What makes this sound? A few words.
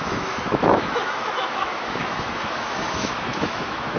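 wind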